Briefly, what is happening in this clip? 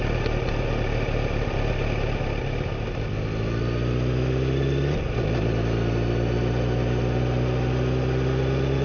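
Kawasaki Z900RS inline-four running through a full-system exhaust, holding steady revs at low speed.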